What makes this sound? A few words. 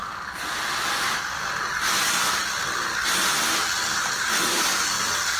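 Tesla turbine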